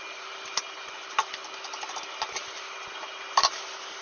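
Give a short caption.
Metal measuring spoon stirring and scraping potato starch and bread crumbs together in a tray.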